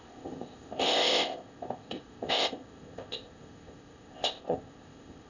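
Badminton string pulled through the racket frame on a stringing machine: a rushing swish about half a second in, then two shorter ones. Two sharp clicks follow near the end as the string is set in the machine's tensioner.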